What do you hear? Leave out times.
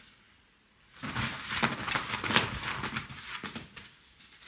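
Bedding rustling as a cat pounces and scrambles on a quilted mattress pad and duvet.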